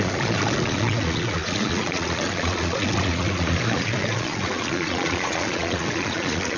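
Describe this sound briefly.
Water running in a small stream or ditch, a steady trickling flow with no break.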